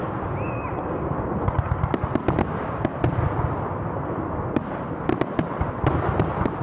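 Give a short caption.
Aerial fireworks display.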